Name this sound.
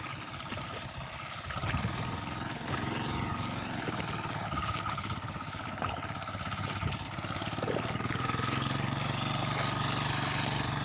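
hand tractor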